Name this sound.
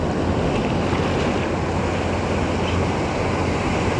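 ocean surf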